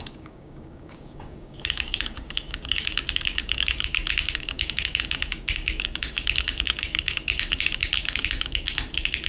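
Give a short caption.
Steady, fast typing on a Wilba.tech Salvation leaf-spring-mounted mechanical keyboard with SP Star Nana linear switches, an FR4 plate and CRP keycaps, the keystrokes running together in a dense stream.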